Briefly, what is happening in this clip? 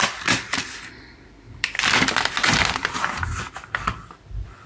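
Thick, layered pages of a handmade junk journal rustling and crinkling as they are handled and turned, in several bursts with quiet pauses between.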